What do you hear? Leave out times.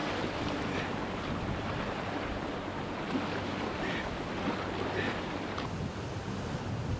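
Whitewater rapid rushing, with wind buffeting the microphone.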